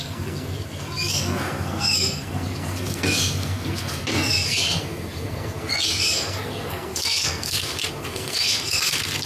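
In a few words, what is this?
album page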